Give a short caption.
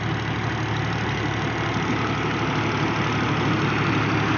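Ghazi tractor's diesel engine running steadily under load as it pulls a rotavator through the soil, growing gradually louder as it draws near, with the rotavator's churning blades mixed in.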